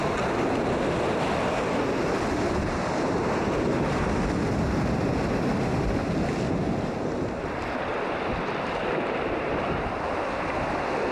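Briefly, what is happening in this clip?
River whitewater rapids rushing steadily and loudly, heard close up from a kayak running through them.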